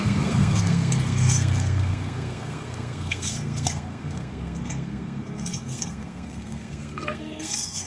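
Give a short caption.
Stainless-steel pot lids and pans clinking as they are handled and set down.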